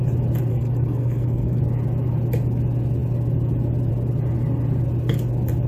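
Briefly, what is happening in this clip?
Small metal clicks of a lock pick and tension tool working the pins of a lock cylinder, over a steady low hum.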